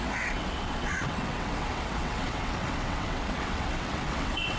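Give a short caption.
Crows cawing several times in short calls over the steady low rumble of an electric locomotive slowly drawing into the platform.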